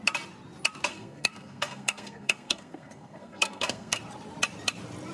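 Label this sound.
spoon on pot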